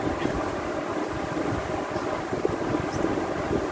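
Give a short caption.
Steady background hum with a constant level throughout and no speech, with a few faint clicks.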